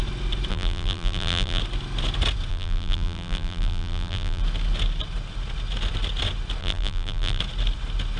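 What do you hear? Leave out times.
Touring motorcycle at road speed: a steady low engine drone under wind rushing over the microphone.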